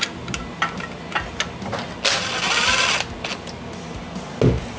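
Cordless impact driver running for about a second, starting with a sharp click about two seconds in, as it drives the standoff bolt of the exhaust-side cam chain guide into a Kawasaki 12F engine. Light clicks of handling around it and a single knock near the end.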